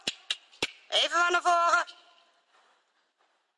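A person's voice calling out a drawn-out instruction about half a second in, after three sharp clicks.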